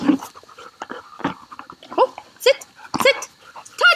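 A dog whining in short rising-and-falling calls, about four of them in the second half.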